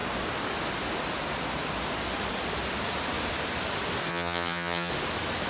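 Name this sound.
river rapids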